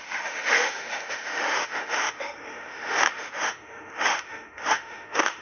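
Crunching bite into a puck of refrozen, reshaped ice coated in matcha powder, then steady chewing crunches, about two or three a second, picked up close by a clip-on microphone.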